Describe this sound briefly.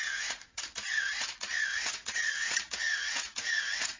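Canon A-1's shutter firing, with the Canon Power Winder A's motor whirring to advance after every frame.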